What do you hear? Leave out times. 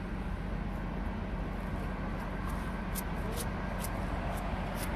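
Steady low machinery drone from a berthed offshore supply ship, its onboard engines or generators running, with a constant hum.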